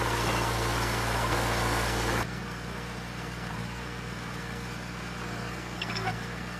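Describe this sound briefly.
Drilling rig's engine running steadily with a low hum.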